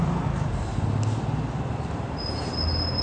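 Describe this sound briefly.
Mahindra Jivo 245 DI tractor's diesel engine idling with a steady low hum.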